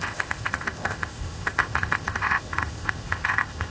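Geiger counter clicking faintly and irregularly, several clicks a second in random clusters, as its probe counts radiation from an americium-241 smoke detector source.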